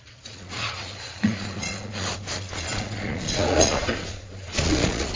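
Raccoon shuffling about on a fleece blanket and pillow: soft rustling and scratching, with a light knock about one and a half seconds in.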